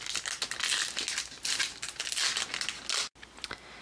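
Foil Pokémon booster pack wrapper crinkling in irregular crackles as it is handled and torn open; the sound drops out for an instant a little after three seconds in.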